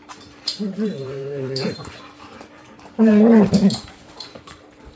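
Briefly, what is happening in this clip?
Young Labradors play-fighting.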